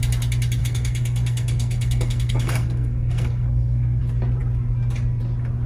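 Road bike's rear freewheel hub ticking fast and evenly as the bike is wheeled along, stopping about three seconds in, followed by a few single clicks. A steady low hum runs underneath.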